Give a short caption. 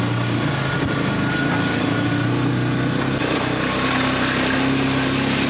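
Polaris Ranger 570 side-by-side's single-cylinder engine running steadily as the vehicle drives slowly across a muddy stubble field, with a constant hiss of tyre and wind noise over it.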